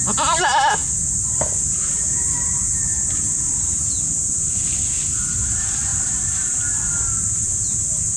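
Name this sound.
goat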